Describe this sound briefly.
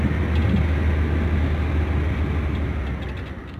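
Steady road and engine noise heard inside a moving car, a low rumble with a few short knocks.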